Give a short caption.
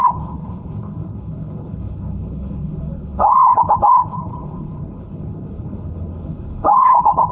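White zebra dove (perkutut) cooing.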